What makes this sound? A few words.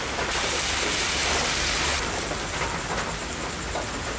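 frying sizzle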